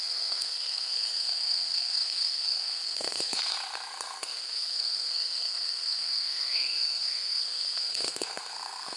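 Steady high-pitched insect drone, with two short clusters of sharp clicks, one about a third of the way in and one near the end.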